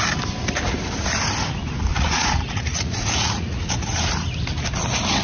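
Golf bunker rake dragged through sand in a series of short, irregular scraping strokes, smoothing the sand after a shot.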